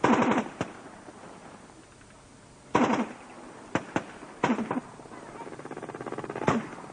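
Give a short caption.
Scattered gunshots and explosive bangs: sharp single cracks and short clusters at irregular intervals, a few ringing out briefly.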